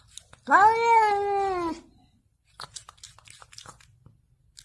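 Domestic cat giving one long meow about a second in, rising sharply at the start and then sliding slowly down. A few faint clicks follow.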